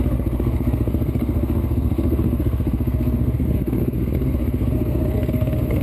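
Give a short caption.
Trail motorcycle engine running steadily on a rough dirt road, with clatter and scraping from the bike over ruts and stones.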